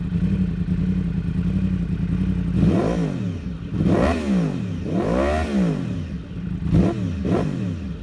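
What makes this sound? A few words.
motorcycle engine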